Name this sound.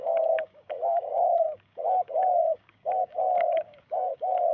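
dove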